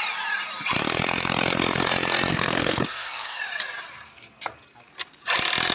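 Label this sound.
demolition hammer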